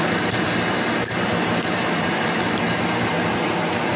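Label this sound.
alligator clip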